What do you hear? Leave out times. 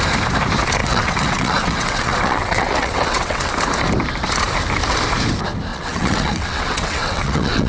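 Wind rushing over an action camera's microphone, with the rumble of a mountain bike riding fast down a dirt trail. The noise swells and dips irregularly.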